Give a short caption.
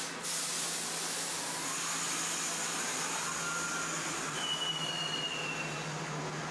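R68 subway train on the D line pulling out of an underground station. A low hum and rising motor whine sound as it accelerates.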